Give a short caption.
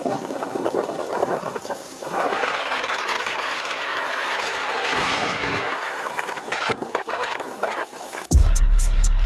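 Wind rushing over the microphone during a fast electric skateboard ride, mixed with the rolling noise of the wheels on asphalt.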